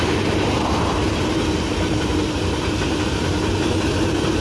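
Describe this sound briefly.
A long freight train of hopper wagons rolling past behind an electric locomotive: a steady rumble of steel wheels on rail.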